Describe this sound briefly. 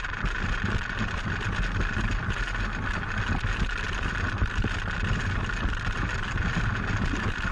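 Wooden toboggan sliding downhill over packed snow: a steady rumbling, scraping noise from the runners and the shaking frame, picked up by a camera mounted on the sled.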